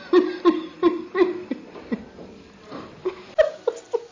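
A woman laughing hard in a string of short ha-ha laughs, about three a second, for about two seconds. A few more laughs come near the end.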